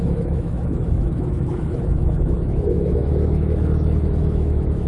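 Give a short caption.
Hino microbus diesel engine running through a newly fitted 'Serigala' (wolf) aftermarket exhaust, a steady deep exhaust rumble.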